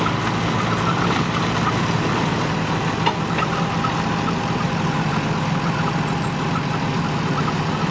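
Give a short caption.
Small dump truck's engine running steadily while its bed tips a load of dirt.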